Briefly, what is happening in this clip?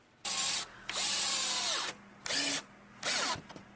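Cordless drill running in about eight short bursts against a plywood sheet on a wall, its motor pitch rising and falling as each burst starts and stops.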